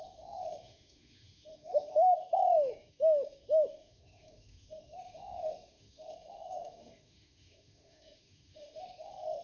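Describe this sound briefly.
A young spotted dove cooing continuously. Soft single coos run between four loud phrases of several quick notes each.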